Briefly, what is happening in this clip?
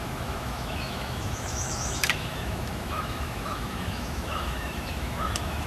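Songbirds calling.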